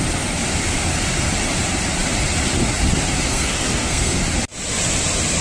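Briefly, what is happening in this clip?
Athirappalli waterfall pouring into its plunge pool: a steady rush of falling water.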